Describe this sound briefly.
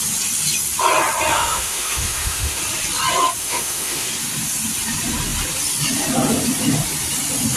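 Steady high hiss of a pressurised spray.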